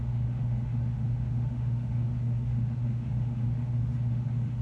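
A steady low hum, with no other sound standing out above it.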